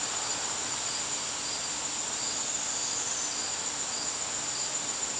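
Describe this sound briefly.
Crickets singing in an evening garden: one holds a continuous high-pitched trill while another, a little lower, chirps in a steady regular rhythm.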